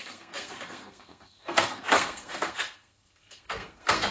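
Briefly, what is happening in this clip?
Irregular rustling, clattering and knocks of hands handling parts and tools, in bursts of varying length with short pauses between them.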